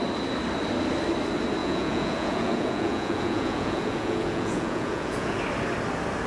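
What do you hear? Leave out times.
Athens Metro Line 1 electric train pulling out and running away along the platform.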